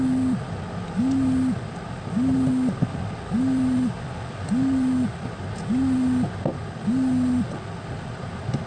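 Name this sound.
buzz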